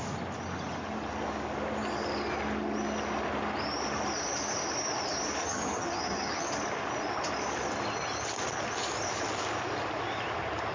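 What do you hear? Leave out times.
Small birds chirping.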